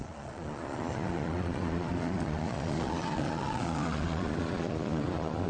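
BYD YangWang U9 electric hypercar passing at speed, its tyre and wind noise swelling about the middle as it goes by, then fading as it draws away.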